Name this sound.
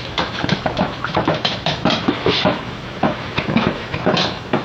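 puppy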